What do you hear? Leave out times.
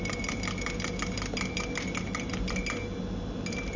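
Small metal wire whisk beating a balsamic and olive-oil dressing in a glass measuring jug.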